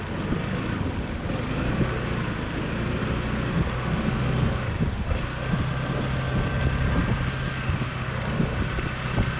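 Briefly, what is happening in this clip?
Shineray Urban 150 motorcycle's small 150 cc engine running at low road speed on cobblestones, with wind on the microphone.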